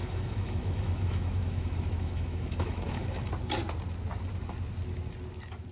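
A vehicle engine running at low speed with light rattles, a sharp metallic clack about three and a half seconds in, and the engine sound falling away near the end.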